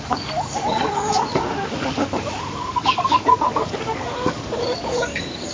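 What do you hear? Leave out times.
Backyard hens clucking and calling as they feed and chase each other over scraps.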